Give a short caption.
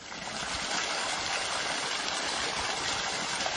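Steady splashing of water gushing from the trunk of a 100-year-old mulberry tree and falling into the puddle at its foot.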